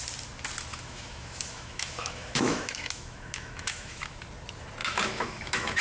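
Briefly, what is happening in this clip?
Small cordless ratchet running in four short bursts as it drives a screw, with scattered clicks and knocks of tools and parts being handled between the bursts.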